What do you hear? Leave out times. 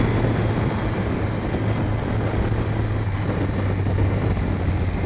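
Motorcycle engine running under way on a twisty road, its revs rising and falling several times through the gears, with a higher whine climbing as it pulls, over steady wind noise.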